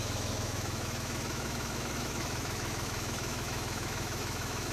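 New Holland tractor's diesel engine idling steadily.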